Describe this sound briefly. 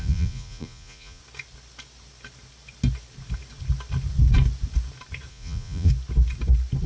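Cats lapping and chewing canned food off a clear plastic box right above the microphone, heard as rapid, irregular runs of low thuds and soft clicks.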